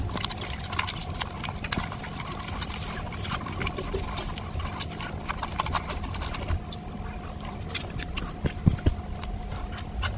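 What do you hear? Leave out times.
Close-miked eating sounds: wet chewing and smacking of oily mutton curry and rice, with many short sharp clicks, and squelching as the rice is mixed by hand.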